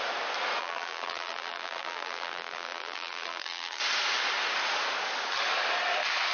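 Ice hockey game sounds: a steady scraping hiss of skates on the ice, with a few sharp stick-and-puck clacks.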